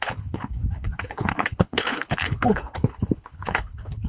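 Hiker's boots and trekking-pole tips striking rock and crusted snow: a run of irregular, sharp clicks and scrapes.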